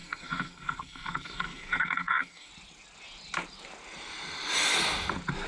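Metal hand tools clinking and rattling as they are handled, with a brief loud rattle of sharp clicks about two seconds in, a single click a little later, and a short rustling scrape near the end.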